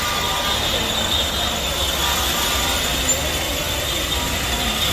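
Street noise beside a walking crowd: a steady low rumble of vehicle engines, with a faint steady high-pitched whine and the distant murmur of many voices.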